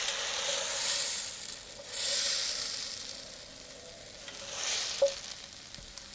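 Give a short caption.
Wooden T-shaped crepe spreader swept around through batter on a hot electric crepe plate.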